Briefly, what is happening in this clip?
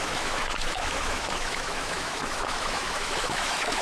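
Light rain patter with scattered ticks.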